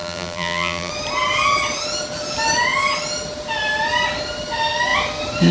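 A hen making about five soft, short rising calls, a second or so apart, while tweezers work at her ear.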